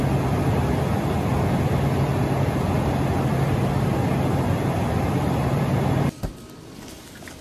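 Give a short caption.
In-flight cabin noise of a small turbofan jet in cruise: a loud, steady rush with a strong low hum.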